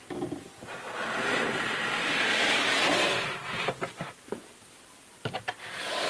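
Handling noise: rubbing and scuffing against plastic, in two stretches with a few short clicks and knocks between them.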